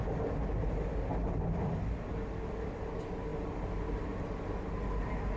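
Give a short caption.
Cabin interior of an MTR Tuen Ma Line China-built electric train running between stations: a steady rumble of wheels on rail with a low hum.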